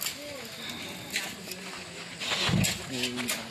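People's voices talking and calling, with a few sharp knocks and one louder low thump about three quarters of the way through.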